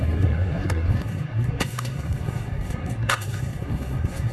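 Slotted steel spatula mixing cooked rice in a stainless steel pan, scraping and clinking against the metal twice with a brief ring. A steady low hum runs underneath.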